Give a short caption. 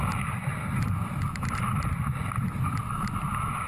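Dog sled moving over snow: a loud, steady rumbling and scraping noise of the sled runners, mixed with wind on the microphone.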